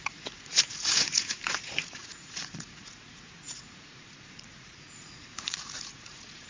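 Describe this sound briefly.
Dry leaf litter and twigs rustling and crackling under a hand and knees in the forest floor.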